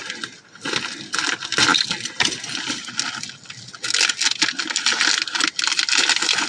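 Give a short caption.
Thin plastic toy bag crinkling and rustling as it is handled, with scattered small clicks and taps.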